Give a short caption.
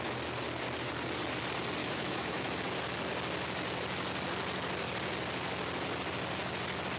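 The twin Rolls-Royce Merlin V-12 engines of a de Havilland Mosquito run steadily together on the ground, propellers turning.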